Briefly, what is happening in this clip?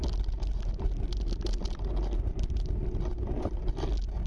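Mountain bike riding down rocky dirt singletrack: steady wind buffeting on the camera microphone, with tyres crunching over dirt and stones and the bike rattling in many small clicks and knocks.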